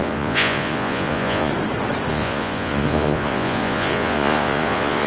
Terminal de barcas, Niterói - RJ. - Terminal de Barcas.
Recording the environment ferry terminal in Niterói: Araribóia Square, waiting room and passenger space inside the boat. The recording was made with a mini-digital recorder.
Gravação do ambiente do terminal de barcas da cidade de Niterói: Praça Araribóia, sala de espera dos passageiros e espaço interno da barca. A gravação foi realizada com um mini-gravador digital.
Niterói - Rio de Janeiro, Brazil, 24 October